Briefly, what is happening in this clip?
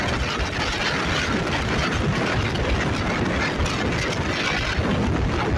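Alsthom diesel-electric locomotive running under way, its engine heard clearly from the carriage coupled right behind it, over the steady rolling noise of the train on the rails.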